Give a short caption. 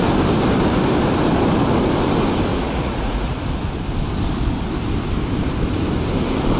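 Sea surf on a pebble beach.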